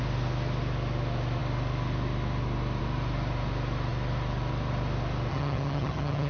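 John Deere riding lawn mower engine running at a steady speed as the mower is driven, a constant even hum.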